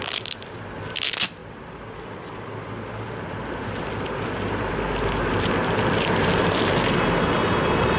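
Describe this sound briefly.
Handling noise from a monocular and its soft mesh case being picked up and turned over.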